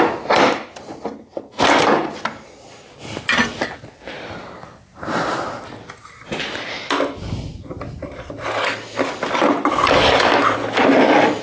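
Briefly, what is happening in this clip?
Handling clatter from a Metabo TS 254 table saw's parts.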